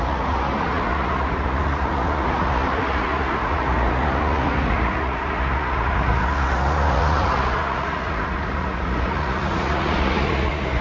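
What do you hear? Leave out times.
Steady wind rush on the microphone while moving along a road, mixed with the noise of cars driving past.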